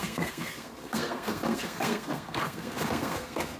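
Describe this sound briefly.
Scuffling, rustling and irregular knocks of a person and a large dog play-wrestling on a carpeted floor.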